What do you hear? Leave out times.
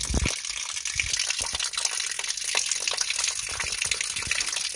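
Water welling up from the ground and bubbling through a muddy puddle, a steady gushing and gurgling.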